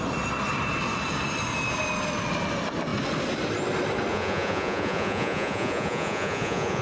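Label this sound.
jet engine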